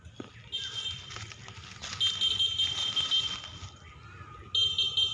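Cicadas buzzing: a shrill, rapidly pulsing drone that starts about half a second in, grows louder, breaks off for about a second and starts again near the end.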